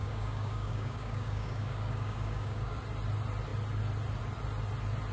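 A steady low mechanical hum under an even hiss.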